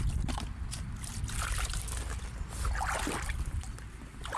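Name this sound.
wading water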